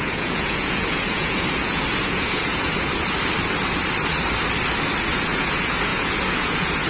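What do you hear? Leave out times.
Artificial waterfall cascading down a stepped stone wall into a pond: a steady, unbroken rush of falling and splashing water.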